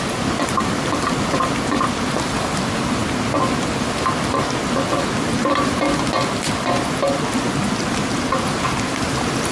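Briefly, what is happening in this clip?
Minced meat, potato and onion filling sizzling in oil in a metal frying pan over a wood fire, stirred with a wooden spoon.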